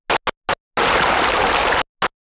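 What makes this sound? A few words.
running water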